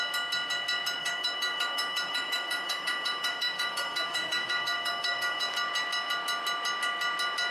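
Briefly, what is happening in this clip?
Mechanical bells of a Dutch AHOB level crossing ringing continuously with rapid, even strikes, several clear ringing tones sounding together, the warning that the crossing is closed for an approaching train.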